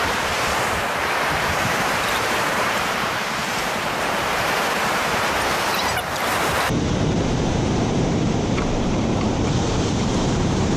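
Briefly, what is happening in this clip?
Ocean surf breaking on a beach, with wind rumbling on the microphone.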